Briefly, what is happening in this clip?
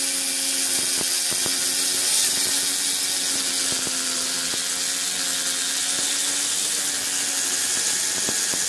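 Electric jigsaw running at a steady pitch as its blade saws through a wooden handle blank, a buzzing motor whine under a rasping cut.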